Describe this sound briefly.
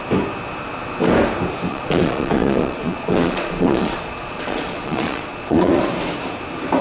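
Irregular knocks, clunks and rattles of hands and parts working inside the stripped door of a 2008 Ford F250 while its window channel is refitted. A faint steady high tone runs underneath.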